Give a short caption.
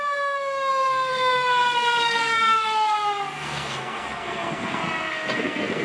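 Fire truck siren wailing as the truck drives past.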